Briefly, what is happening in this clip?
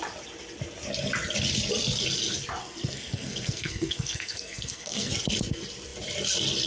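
Kitchen tap running water onto a condenser tumble dryer's plastic lint filter as it is rinsed, the splashing rising and falling as the filter is moved under the stream.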